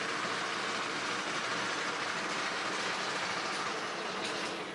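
Rapid-traverse drive of a 1K62 lathe carriage: the inverter-fed auxiliary feed motor and gearing running with a steady whir. Near the end it winds down with a falling whine as the motor is slowed to creep the cutter toward the workpiece.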